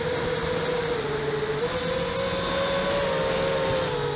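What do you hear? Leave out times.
Motors and propellers of a 5-inch quadcopter whining in flight: a cluster of close tones that shift in pitch with the throttle.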